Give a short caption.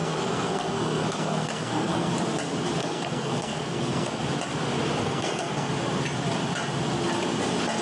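Kitchen clatter from food preparation: irregular sharp knocks and taps of tools against work surfaces over a steady background din.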